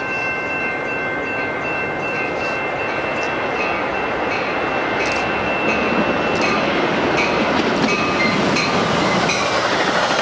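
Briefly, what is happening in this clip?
Metra commuter train of stainless-steel bilevel cars passing at speed.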